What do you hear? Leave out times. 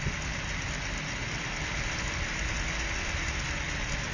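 Typhoon-force wind rushing steadily at a window, with the whir of a wind-powered toy's propeller and pedalling mechanism spinning in the gusts.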